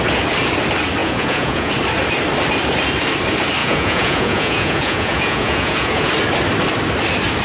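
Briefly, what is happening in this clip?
Freight car wheels and trucks rolling past close by on the rail, a loud steady rumble with a clickety-clack.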